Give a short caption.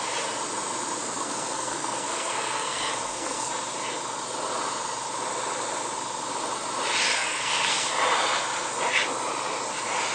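Gravity-feed airbrush spraying a light-green highlight coat onto a model.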